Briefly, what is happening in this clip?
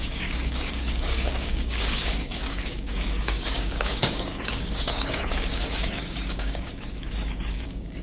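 Small plastic bags of diamond painting drills crinkling as they are picked up, handled and stacked.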